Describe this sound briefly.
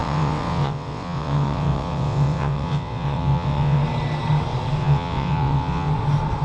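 Street traffic and road noise heard from a moving bicycle: a steady hum throughout.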